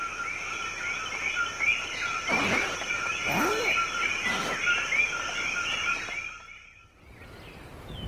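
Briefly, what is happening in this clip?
Night chorus of coquí frogs, many overlapping rapid chirped calls over a steady high insect hiss.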